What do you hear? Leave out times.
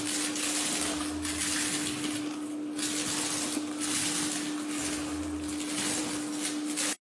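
Bare feet treading on a bed of broken tortilla chips: a dense, loud crunching and crackling that swells with each step, made as a foley stand-in for footsteps on crusty snow and ice.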